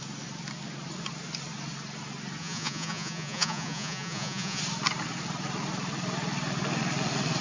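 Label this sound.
vehicle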